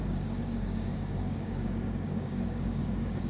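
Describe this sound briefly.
A steady low mechanical hum, a constant drone like a motor or fan running.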